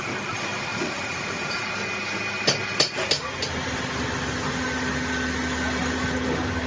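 Crankshaft grinding machine running with a steady mechanical hum. A few sharp metallic knocks come about two and a half seconds in, after which a steadier low hum and a held tone set in.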